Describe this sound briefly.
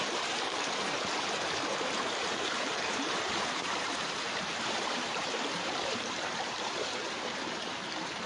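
Muddy floodwater from the overflowing Manu river running fast across flooded ground and around tree trunks.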